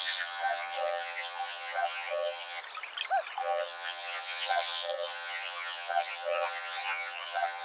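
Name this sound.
cuckoo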